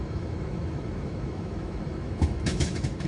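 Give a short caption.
A steady low rumble.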